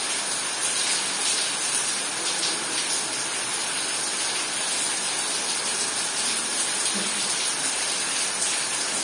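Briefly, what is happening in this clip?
Steady rain pouring down: an even, unbroken hiss with no letup.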